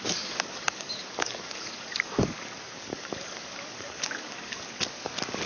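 Shallow stream of water trickling over sand and stones: a faint steady hiss of running water with frequent small irregular plinks and clicks. A single dull thump about two and a half seconds in.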